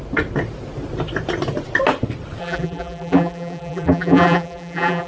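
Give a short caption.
Irregular small clicks, knocks and rustles of dollhouse toys and furniture being handled and moved about.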